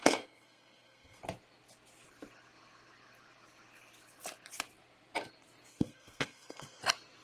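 Trading cards and packs being handled on a table: a few scattered sharp taps and rustles, the loudest right at the start and a cluster near the end, with quiet between.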